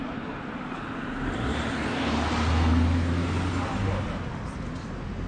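A car passing on the road: engine hum and tyre noise swell to a peak about two and a half seconds in, then fade.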